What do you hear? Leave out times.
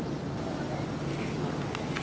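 Rubber sewing-machine drive belts being handled on a tabletop.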